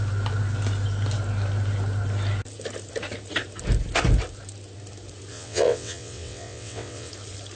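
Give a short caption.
Oil sizzling faintly in a frying pan as pişi dough fries.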